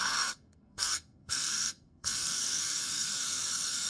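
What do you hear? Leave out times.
Compressed air hissing from a hand-held nozzle blown into a refrigerator ice maker's water inlet, to clear a suspected ice blockage: four short blasts.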